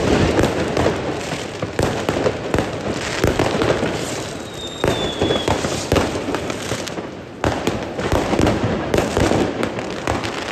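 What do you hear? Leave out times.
New Year's Eve fireworks going off all around without a break: rockets, firework batteries and firecrackers in a dense run of bangs and crackles.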